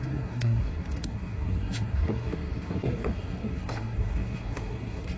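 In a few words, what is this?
car chime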